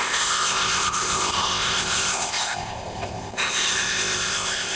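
Benchtop bandsaw running with a steady motor hum while its blade cuts through a block of resin Micarta, in two rasping passes with a short break between them.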